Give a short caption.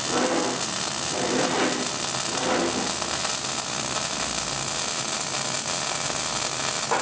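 MIG welding arc crackling and sputtering on the 3/16-inch steel body of a small wood stove.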